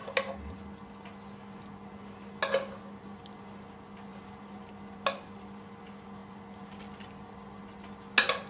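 Metal spoon clinking against ceramic plates as mushroom sauce is spooned out: about five short, sharp clinks, the loudest near the end, over a steady low hum.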